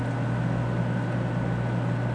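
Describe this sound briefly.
Steady low hum inside a stationary 500 series Shinkansen car, its onboard equipment running while the train stands at the platform, with a couple of faint steady high tones over it.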